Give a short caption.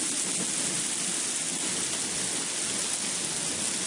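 Freezing rain mixed with small hail coming down steadily: a continuous hiss sprinkled with fine ticks of drops and pellets striking.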